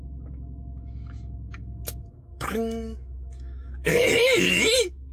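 A man's wordless vocal sounds: a short hum about three seconds in, then a loud, wavering exclamation lasting about a second near the end, its pitch swooping up and down twice. A low steady hum runs underneath.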